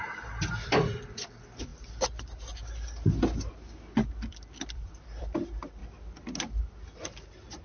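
Scattered knocks and clicks from movement inside a machine's cab, the loudest about a second in, over a low rumble; no engine is heard running.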